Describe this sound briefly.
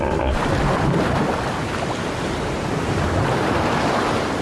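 Calm sea ambience of soft waves and wind.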